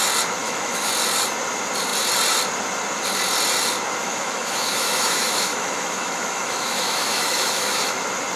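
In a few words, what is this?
wood lathe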